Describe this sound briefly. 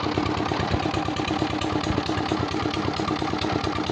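JD 18 hp single-cylinder diesel engine being started.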